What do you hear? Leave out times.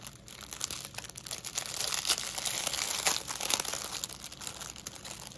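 Crinkling of a clear plastic bag holding strips of diamond-painting drill packets as it is handled and pulled open.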